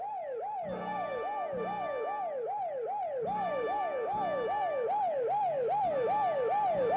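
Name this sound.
siren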